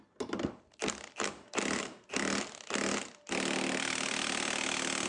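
Milwaukee cordless impact wrench hammering on the seized top nut of a magnetic ride strut whose shaft is held with locking pliers: several short bursts, then one continuous run from about three and a half seconds in. The nut is stuck and turning only a thread at a time.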